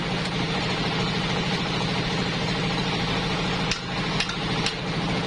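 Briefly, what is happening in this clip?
Single-cylinder diesel engine running steadily at the sawmill.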